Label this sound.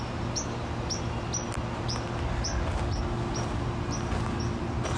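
bird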